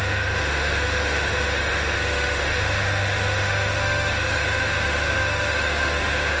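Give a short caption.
Paramotor engine and propeller running steadily in flight, holding one even pitch.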